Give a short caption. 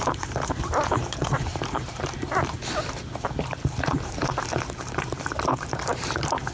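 Pembroke Welsh Corgi mother licking her just-born puppy to clean and stimulate it: a continuous, irregular run of quiet wet licking and mouth-smacking clicks.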